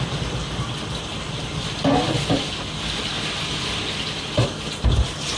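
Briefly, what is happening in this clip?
Steady running or bubbling of water in a kitchen, with a few sharp knocks and clinks of pots and dishes.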